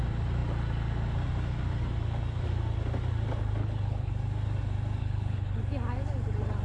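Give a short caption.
Small motorcycle engine running steadily at low revs while riding a rough dirt track.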